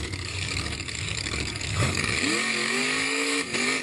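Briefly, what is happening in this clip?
Two lifted mud trucks' engines pulling at full throttle against each other in a truck pull.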